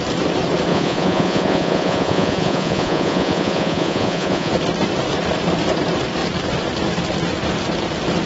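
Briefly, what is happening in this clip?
Steady rain falling, an even continuous hiss with no thunder.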